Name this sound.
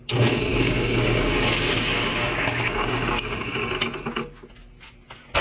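drill press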